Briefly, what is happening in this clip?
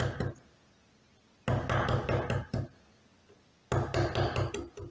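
Wooden mallet striking a chisel, chopping out the waste between the fingers of a hand-cut wooden joint.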